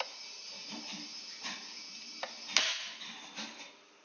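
Red oak glue-joint test piece under load in a pneumatic press: a few faint ticks, then one loud sharp crack nearly three seconds in as the glue joint breaks.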